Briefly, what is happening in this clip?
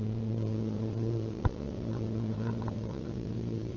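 Steady low mechanical hum made of several steady tones.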